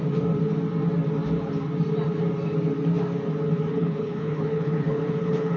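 A steady machine hum with several unchanging tones, holding at an even level.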